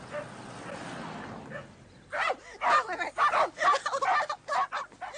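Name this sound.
dog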